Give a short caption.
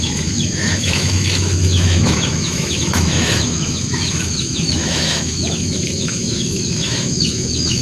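Chickens clucking faintly, with a rapid run of short, high calls throughout, over a steady high hum.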